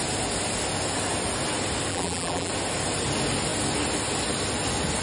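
Injection moulding machine running: a steady mechanical drone with a low hum under an even hiss.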